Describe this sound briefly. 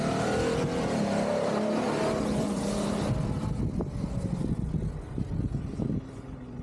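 An off-road vehicle's engine revving hard under load.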